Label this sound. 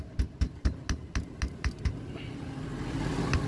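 metal tapping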